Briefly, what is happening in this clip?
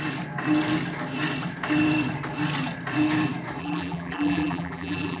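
Electrolux LTC10 top-loading washing machine agitating its wash load, the agitator turning back and forth through soapy water.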